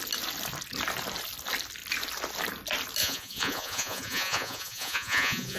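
Zhajiang noodles being stirred with wooden chopsticks in a ceramic bowl: faint, irregular wet squelching of the sauce-coated noodles, with a few sharp clicks about three seconds in.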